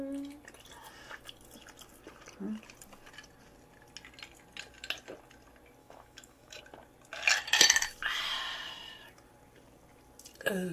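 A person drinks from a glass, with small quiet gulps and clicks. Then comes a sharp click and a loud breathy exhale about seven and a half seconds in, and a short falling hum near the end.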